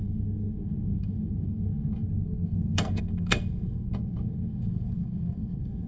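A steady low hum, with two sharp clicks about half a second apart near the middle and a few faint ticks after them.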